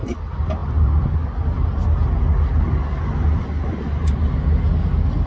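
Steady low rumble of wind buffeting the microphone. Near the end, a cat gives one short meow.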